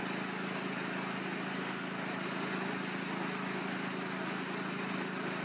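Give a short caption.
Portable band sawmill's gas engine running steadily while the band blade is driven along a log, cutting a board.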